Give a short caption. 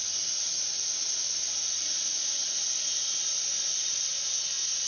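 Homemade wide-cut bandsaw mill sawing through a red oak crotch log: a steady high hiss of the band blade in the cut.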